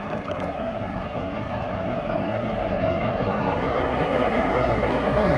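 CSX diesel locomotive 2789 creeping closer at low speed. Its engine runs steadily and grows louder throughout.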